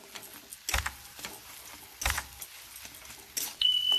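Steel spoon stirring a thick vegetable filling in an aluminium kadai, knocking and scraping against the pan several times. Near the end a steady high-pitched tone comes in.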